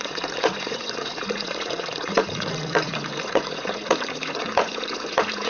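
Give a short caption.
Steady running or pouring water.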